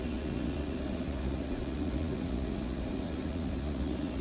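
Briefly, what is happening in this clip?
Steady drone of electric commuter trains standing idle at a station platform: a low hum with a faint high whine over it.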